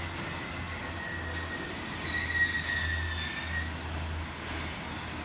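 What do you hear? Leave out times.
A freight train's long rake of bogie hopper wagons rolling past, a steady heavy rumble.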